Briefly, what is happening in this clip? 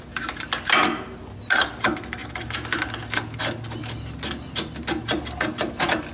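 Irregular metal clicks, taps and light rattles from hardware being handled and fitted on an Innova longarm quilting machine's carriage. These include an aluminium mounting plate with socket head bolts and T-nuts, slid into the channel of the rear axle.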